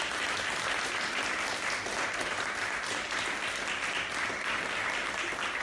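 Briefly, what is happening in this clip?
Audience applauding.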